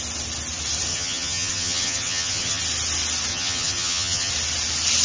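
Beef burger patties sizzling on a hot oiled steel flat-top griddle: a steady frying hiss that grows louder near the end.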